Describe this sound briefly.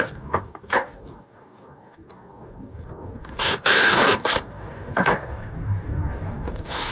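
Cordless drill with a countersink bit boring into pine slats in about six short bursts, with clicks and knocks of the wood being handled between them.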